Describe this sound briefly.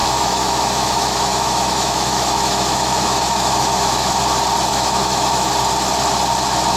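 Massey Ferguson 260 tractor's diesel engine running steadily under load, driving a thresher, together with the thresher's spinning drum and fan. A steady high-pitched hum sits over the engine noise, unchanging throughout.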